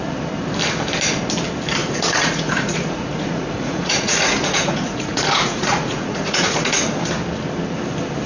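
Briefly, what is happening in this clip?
Small dog eating dry kibble from a stainless steel bowl: irregular crunches and clicks of kibble being chewed and knocked against the metal bowl, in clusters with short pauses.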